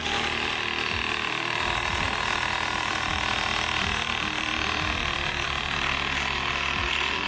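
Battery-powered GOBOSS mini reciprocating saw running and cutting into the base of a bamboo shoot: a steady, loud sawing noise that starts at once and stops suddenly near the end.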